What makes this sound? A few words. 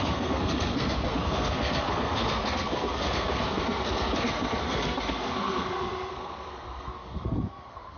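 train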